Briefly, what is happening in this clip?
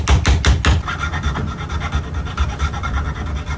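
Hand-tool and power-tool work on a brass axe head and its wooden handle.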